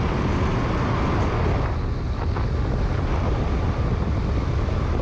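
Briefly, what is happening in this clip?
Sodi RT8 rental kart's engine running at racing speed, its pitch rising and falling through the corners, with wind rushing over the onboard microphone.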